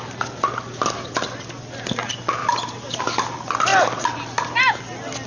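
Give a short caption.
Pickleball rally: repeated sharp pocks of hard paddles striking a plastic ball at irregular intervals, with voices in the background and a low steady hum.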